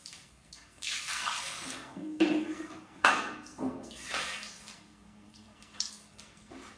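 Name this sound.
water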